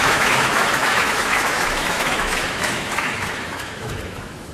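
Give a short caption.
Concert hall audience applauding steadily.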